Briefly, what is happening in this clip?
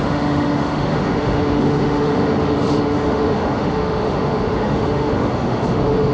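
Steady city background rumble of traffic, with a faint steady hum running through it.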